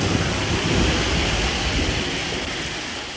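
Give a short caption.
Heavy rain pouring steadily.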